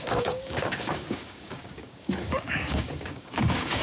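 Large paper pages of a hardcover picture book being turned by hand: soft rustles and light flaps, with a firmer thump of a page landing near the end.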